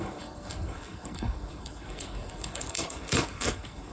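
Sticky tape being handled and picked at with the fingers: faint scattered crackles and clicks, with two sharp snaps about three seconds in.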